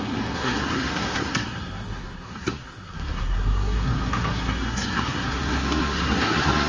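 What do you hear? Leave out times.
JCB backhoe loader's diesel engine running under load as its front bucket pushes and spreads gravel, with a hiss of scraping stones over the engine.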